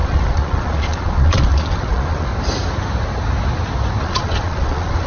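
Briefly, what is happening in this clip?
Firewood being handled while splitting with an axe.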